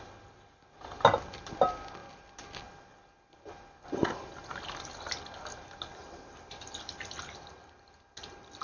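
A ring-pull lid on a can of pineapple is opened with two sharp metallic clicks about a second and a half and one and a half seconds in. After that, pineapple juice pours and drips from the can onto raw chicken in a glass bowl for about four seconds.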